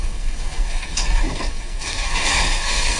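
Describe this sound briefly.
Black plastic trash bags crinkling and a protective coverall rustling close to a body-worn camera as the bags are carried, with irregular bumps and handling knocks.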